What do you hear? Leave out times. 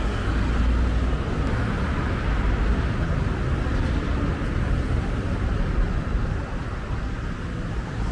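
Steady city road traffic: a constant low rumble of passing cars and buses.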